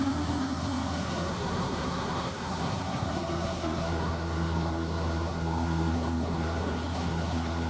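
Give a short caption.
FAW JH6 tractor unit's diesel engine labouring steadily at low speed, pulling a heavy load of steel up a climb.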